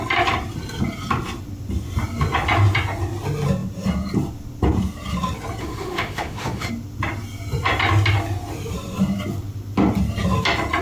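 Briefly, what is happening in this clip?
Fingertips tapping on the turned wooden spindles of a bow-back Windsor chair. The taps are quiet and come in quick, irregular clusters with short pauses between them.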